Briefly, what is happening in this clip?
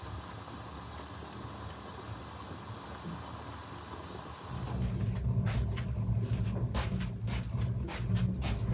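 Tea pouring from a teapot into small glass tea glasses, a steady trickle.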